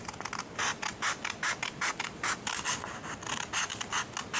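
Scissors trimming the edge of a sheet of painted paper: a quick run of short snips, about four a second, starting about half a second in.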